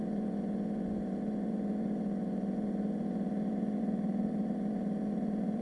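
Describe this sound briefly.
Foam generator running steadily: a constant machine hum while compressed air and foam solution are pushed through the wand, filling a bucket with foam.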